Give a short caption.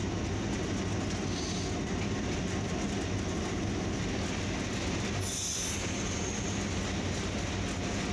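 Hitachi PHA-20 diesel-electric locomotive heard from inside its cab: the engine runs with a steady low hum as the train rolls along the track. Brief high-pitched squeals cut in several times, typical of wheel flanges squealing on the rail.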